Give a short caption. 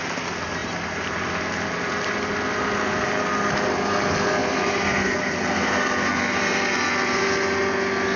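A motor running steadily, with wind buffeting the microphone.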